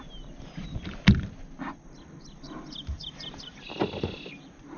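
Knocks and rustles of a bass being handled onto a measuring board on a kayak deck, the sharpest knock about a second in. A bird calls with a quick run of short chirps past the middle.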